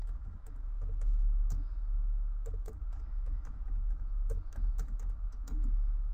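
Typing on a computer keyboard: a quick, irregular run of keystroke clicks, pausing briefly near the end, over a steady low hum.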